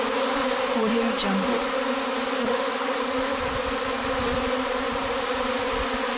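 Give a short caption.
Honeybees massed at a hive, humming as a steady, layered drone.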